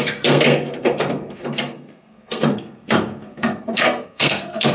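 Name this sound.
nut driver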